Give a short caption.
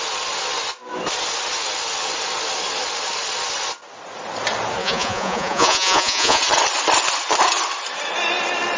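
Power tool driving the forcing screw of a wheel-bearing press tool, pressing a new front wheel bearing into the steering knuckle.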